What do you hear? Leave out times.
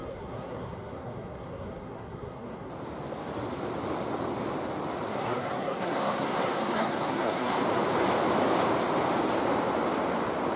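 Sea waves breaking and washing against a rocky shore.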